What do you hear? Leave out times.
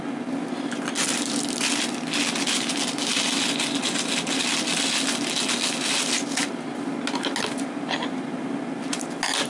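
Handling noise from gloved hands working with plastic syringes on brown paper: a long stretch of crinkly rustling and small clicks.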